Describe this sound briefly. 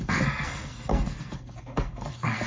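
Punched cardboard game pieces being handled and pushed into their slots: about four sharp taps and clicks.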